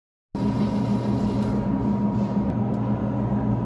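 Silence, then about half a second in a steady indoor machine hum starts abruptly, with a low drone and a faint steady high tone that stops near the end.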